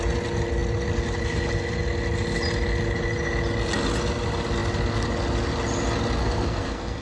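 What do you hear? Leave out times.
Husqvarna Automower 435X AWD robot lawn mower running across grass: a steady high electric whine from its motors over a low rumble.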